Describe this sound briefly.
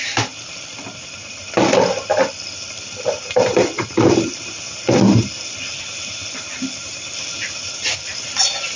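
Perforated stainless-steel spatula knocking and scraping against a metal pot while stirring spice powder into a frying onion-tomato masala.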